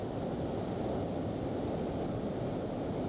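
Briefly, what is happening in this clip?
Shallow river rapids: water rushing steadily over rocks and around boulders.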